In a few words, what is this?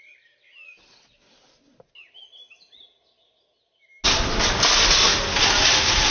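birds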